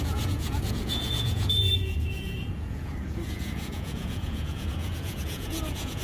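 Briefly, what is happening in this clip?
Steady rubbing on a surface over a low rumble of street traffic.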